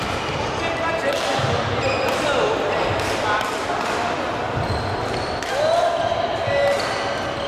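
Badminton hall sounds: repeated sharp racket hits on shuttlecocks from the courts, sneakers squeaking on the wooden floor (the loudest squeak about five and a half seconds in), and people's voices.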